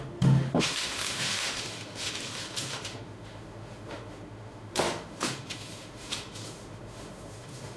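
Baking paper rustling and crinkling as a sheet is handled and spread out on a silicone baking mat, with a few sharp knocks on the worktop near the start and light taps later.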